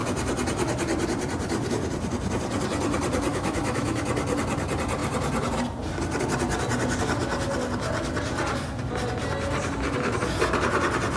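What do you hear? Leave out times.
Pen nib scratching on paper in quick, repeated strokes, hatching lines to darken the shading of a drawing, with two brief pauses.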